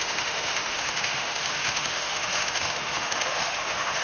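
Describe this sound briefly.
HO-scale model trains running on the layout's track: a steady rolling noise of metal wheels on rails with motor hum.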